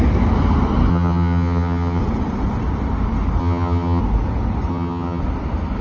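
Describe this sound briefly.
Steady road traffic on a wide city avenue.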